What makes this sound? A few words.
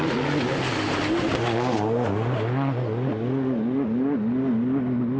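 race truck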